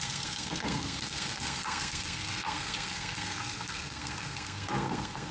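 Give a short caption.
Egg whites sizzling as they are poured into a hot oiled frying pan over fried asparagus, chile and spring onion.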